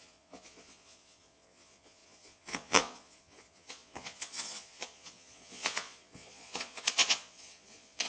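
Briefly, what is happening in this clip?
Black bubble-wrap plastic packaging being slit with a utility knife and torn off a cardboard box.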